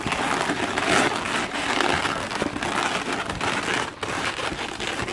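Inflated latex modelling balloons rubbing against each other and against the hands as they are twisted and swapped into place, a continuous crinkly rubbing.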